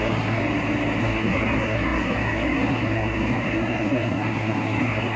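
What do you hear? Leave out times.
Diesel engine of a single-drum road roller running as it drives.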